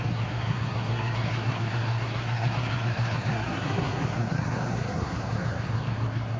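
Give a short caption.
Open-top jeep's engine running steadily with a low, slightly pulsing note.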